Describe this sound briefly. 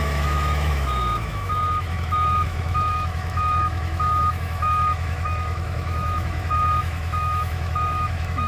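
A heavy earthmoving vehicle's reversing alarm beeps repeatedly over its loud diesel engine.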